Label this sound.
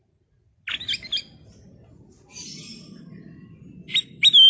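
bulbul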